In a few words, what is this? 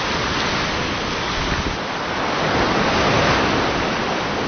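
surf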